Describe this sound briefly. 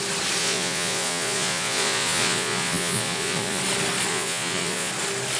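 Sailing catamaran under way downwind: a steady rush of water along the hulls mixed with wind, with a faint steady hum underneath.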